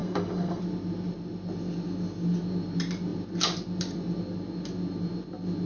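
Wooden spoon scraping and knocking against a non-stick pan as a thick tomato chutney is scooped out into a bowl: a few short clicks and scrapes, the two loudest about three and a half and four seconds in, over a steady low hum.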